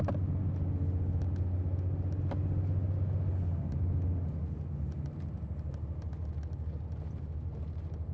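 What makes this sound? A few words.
bus engine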